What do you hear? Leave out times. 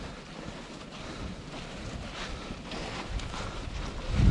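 Footsteps in snow as a runner moves along a snowy trail, with wind rumbling on the microphone.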